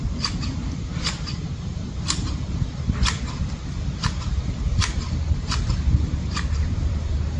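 Large hand-held garden shears snipping bush branches, a sharp click with each cut, about one cut a second over a low rumble.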